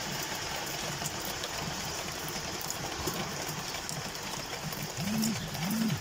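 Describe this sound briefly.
Steady rain falling.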